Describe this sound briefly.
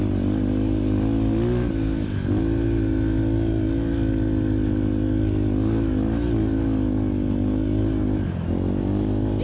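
Dirt bike engine running on a muddy trail under ever-changing throttle.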